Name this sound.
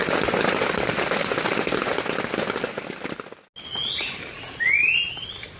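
rain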